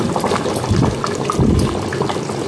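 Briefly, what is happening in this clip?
A pot of fish curry (meen kuzhambu) bubbling as it boils.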